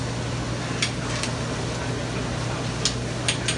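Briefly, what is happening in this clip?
Oyster omelettes frying on a large iron griddle: a steady sizzle over a constant low hum. A metal ladle clinks against a steel bowl several times.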